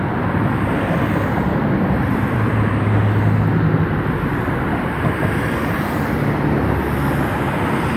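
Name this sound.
traffic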